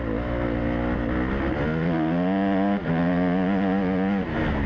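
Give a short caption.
Motocross bike engine heard from on board during a race lap, revving up repeatedly and dropping back between shifts and corners, with occasional knocks from the track.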